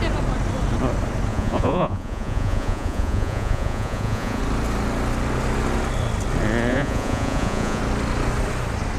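A motorcycle running steadily as it rides through city traffic, under a loud continuous rush of road and traffic noise.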